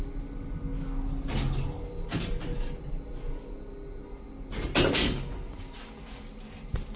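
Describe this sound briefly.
Old lift car travelling up its shaft, its motor giving a steady hum while the car rattles.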